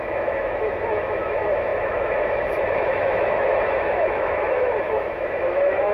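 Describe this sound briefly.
Cobra 148GTL CB radio's speaker on receive: a steady hiss of static on channel 11 with a weak, garbled distant voice buried in it.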